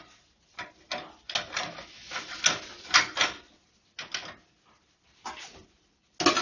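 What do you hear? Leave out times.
Stainless steel plates and pots clinking and clattering against each other and the wire rack of a dishwasher as they are handled, in irregular bursts with short pauses.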